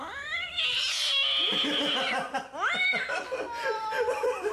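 Ginger kitten yowling while being held up: a long drawn-out cry of about two seconds, then a short rising cry and several wavering cries that rise and fall in pitch.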